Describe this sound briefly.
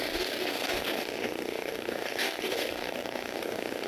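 Tamiya universal gearbox motors of a small remote-controlled Lego Technic car whirring steadily, with a few sharp clicks of the plastic gearing.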